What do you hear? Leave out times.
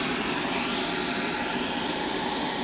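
Handheld propane-butane torch burning steadily, its flame making a continuous rushing hiss close by as it heats the thick section of a die-cast zinc part before brazing.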